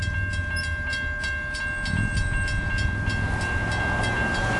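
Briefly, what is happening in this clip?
Railroad crossing bell ringing in rapid, even strikes over the low rumble of an approaching CSX diesel locomotive hauling a coal train.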